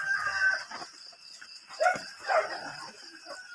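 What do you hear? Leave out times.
A rooster crowing.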